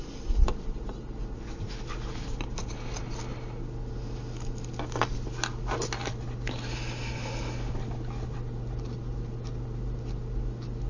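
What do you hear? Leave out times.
Workbench handling noise: scattered clicks, scrapes and snips of small parts and wire as a battery box is fitted to a small FM radio kit board.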